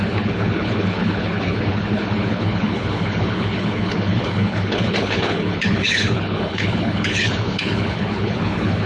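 Stuffed paratha frying in oil on a tawa, a steady sizzle over a low hum, with a few short scrapes and clinks of a steel spatula against the pan between about four and a half and seven and a half seconds in.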